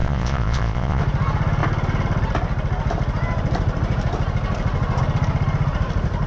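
Small motorcycle engine running close by, a steady low pulsing, with scattered sharp clicks and clatter over it.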